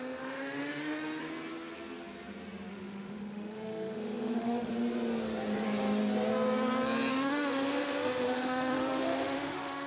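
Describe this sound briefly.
Racing motorcycles passing at full speed on a road course, their engines revving high.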